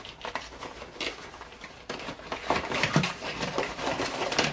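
Rustling and crinkling of packaging as small cardboard sample boxes are opened and their contents handled: a run of short crackles and scrapes that gets busier about one and a half seconds in.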